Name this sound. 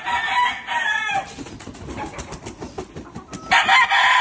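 rooster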